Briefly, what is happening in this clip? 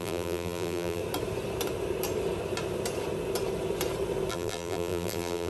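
Mutton liver and tomatoes sizzling on a large flat steel tawa griddle.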